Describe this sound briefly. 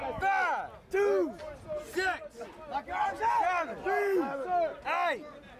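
Several men shouting in short, loud, overlapping yells, one after another: recruits and instructors bellowing pull-up counts and commands.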